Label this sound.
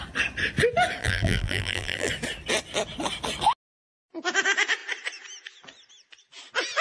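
laughter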